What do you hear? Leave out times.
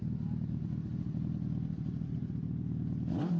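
Suzuki Hayabusa's inline-four engine idling.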